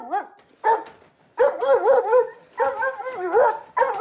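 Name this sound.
dog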